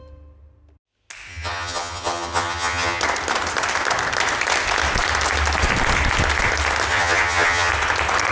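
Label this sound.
audience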